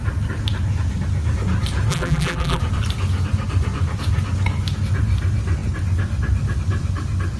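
Dogs panting steadily, over a steady low hum.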